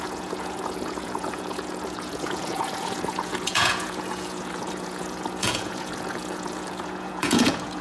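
Pot of oxtails simmering under a glass lid, with a steady bubbling hiss and a low hum underneath. Sharp clinks break through about three and a half and five and a half seconds in, and a loud cluster about seven and a half seconds in as the glass lid is handled.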